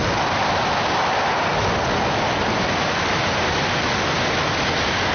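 Coupled E3 and E5 series Shinkansen train passing through the station at very high speed: a loud, steady rushing roar of wheels on rail and air.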